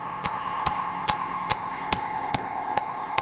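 Sirens sounding on two steady tones at once, their pitch sagging slightly, with a sharp click a little more than twice a second.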